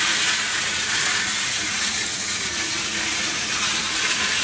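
Hornby Dublo three-rail model locomotive running continuously around its track, a steady hissing whirr of the electric motor and wheels on the rails with a faint hum under it.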